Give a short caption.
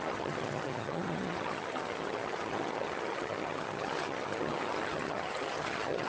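Fast, shallow river current running steadily over rocks, with occasional splashes of wading boots moving through the water.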